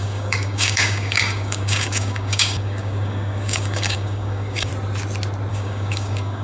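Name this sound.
plastic case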